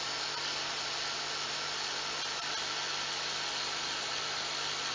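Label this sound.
jigsaw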